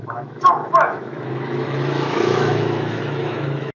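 Two short, loud shouts from a man in a locker room, followed by a steady noisy roar of background commotion that swells in the middle and cuts off suddenly near the end.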